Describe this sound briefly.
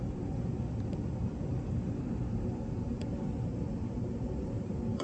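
Steady low hum of laboratory room tone with a few scattered sharp clicks and knocks.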